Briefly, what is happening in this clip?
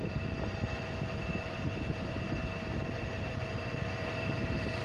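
Three-spindle CNC milling machine running, its spindle motors giving a steady whine over a hum.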